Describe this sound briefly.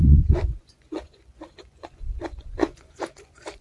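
Close-up chewing of a hand-fed mouthful of nasi tiwul (steamed cassava rice) with stir-fried cabbage and green beans: crisp crunches and many small wet mouth clicks, in several spells with short pauses between.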